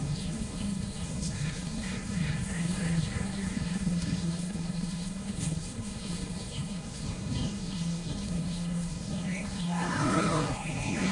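Small birds chirping repeatedly over a steady low hum. About nine and a half seconds in, an animal gives several short calls that rise and fall in pitch.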